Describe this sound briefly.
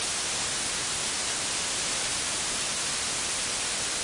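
Loud, steady hiss of static, like white noise, covering the whole sound track with nothing else heard above it.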